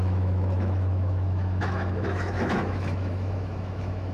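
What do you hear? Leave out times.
Sumitomo hydraulic excavator's diesel engine running with a steady low hum over the rush of a fast, muddy river.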